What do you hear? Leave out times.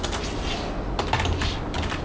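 Computer keyboard typing and mouse clicks, scattered sharp clicks.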